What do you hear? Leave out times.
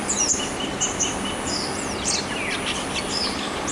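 Wild birds chirping and calling in short sweeping notes and brief trills, over a steady background hiss with a low hum.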